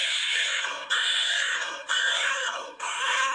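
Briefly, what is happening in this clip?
Infant crying.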